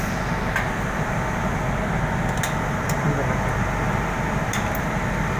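Steady low background hum with about five faint, light clicks scattered across it.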